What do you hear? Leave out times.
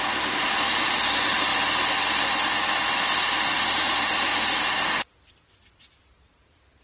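A scroll saw cutting a thin strip of pale wood, its blade chattering steadily.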